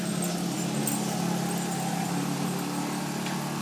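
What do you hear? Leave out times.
A steady low hum from a running motor.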